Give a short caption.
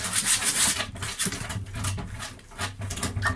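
A puppy playing with a cardboard box and a plush toy on a tile floor: irregular scrapes, taps and cardboard rustling, with small sounds from the dog itself.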